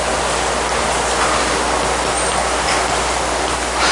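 Steady, even hiss with a low hum underneath. This is recording noise from the lecture-room microphone system, raised during a pause in the talk.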